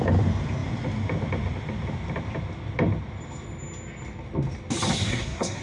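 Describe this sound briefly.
Interior of a Solaris Urbino 18 III articulated city bus in motion: running and rolling noise with rattles, growing quieter as the bus slows.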